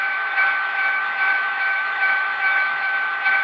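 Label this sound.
model locomotive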